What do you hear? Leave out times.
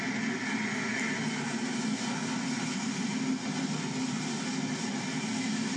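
Diesel locomotive hauling a freight train past at close range: a steady engine drone with the rumble of the wagons rolling over the rails.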